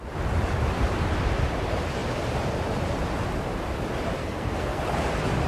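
Winter wind blowing through the trees as a steady rush, with a low rumble of wind on the microphone; it fades in at the very start.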